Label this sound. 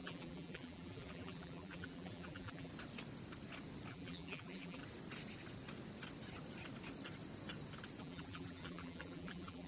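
bird nest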